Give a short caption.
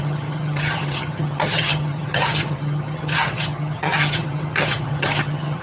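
Steel spoon clinking and scraping on a plate as powdered sugar is scraped off it into a bowl.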